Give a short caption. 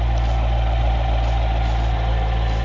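C7 Corvette's 6.2-litre LT1 V8 idling steadily.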